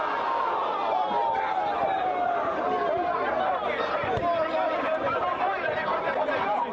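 Large crowd of spectators around an outdoor basketball court chattering and calling out, many voices overlapping at a steady level.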